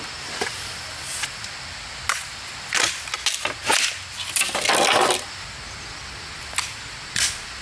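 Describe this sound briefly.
Irregular series of sharp knocks and strikes, some single and some in quick clusters of two or three.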